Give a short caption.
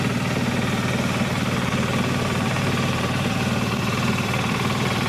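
Westwood D1200 diesel ride-on mower running steadily while it cuts long grass with its 36-inch deck, blades engaged.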